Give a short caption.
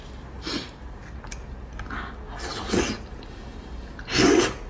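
Close-up eating sounds: wet chewing of braised beef bone marrow, broken by several short, sharp slurps as marrow is sucked from the bone pieces.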